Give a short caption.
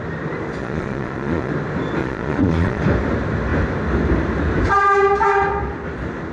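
New York City Transit R62A subway train running, heard from inside the car: a steady rumble and rail noise.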